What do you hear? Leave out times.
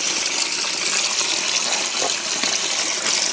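Shallow creek water trickling and babbling over and between stones, a steady splashing hiss.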